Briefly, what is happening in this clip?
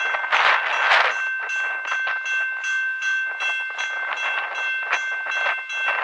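Level-crossing warning bell ringing in a fast, even rhythm as the crossing activates.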